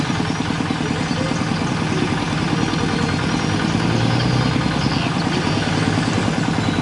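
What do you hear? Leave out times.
Two-wheel hand tractor engine running steadily with a rapid pulsing chug.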